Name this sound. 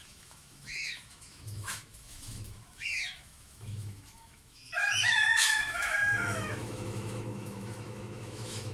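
parakeet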